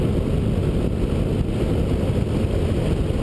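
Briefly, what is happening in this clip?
Ultralight trike's engine and propeller running steadily with wind rushing over the microphone on the landing approach.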